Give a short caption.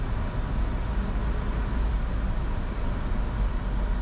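A car driving: a steady, unbroken rumble of engine and road noise.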